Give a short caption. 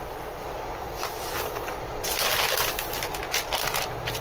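Clear plastic bags around plastic model kit runners crinkling and rustling as they are handled and lifted out of the box.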